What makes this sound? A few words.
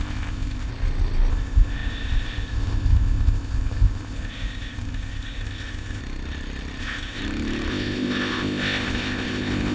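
quad engine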